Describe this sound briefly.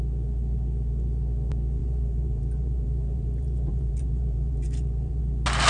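Light taps and clicks of cut fruit being set into a bowl of yogurt over a steady low hum.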